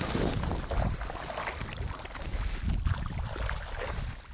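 Many fish thrashing and splashing at the water surface inside a cast net, an irregular patter of small splashes over a low rumble.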